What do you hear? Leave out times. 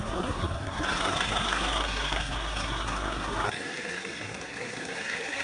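Wind buffeting a bicycle helmet camera's microphone while riding along a road with motor traffic.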